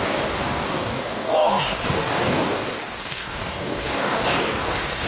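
Surf washing in and out at the water's edge, with wind buffeting the microphone.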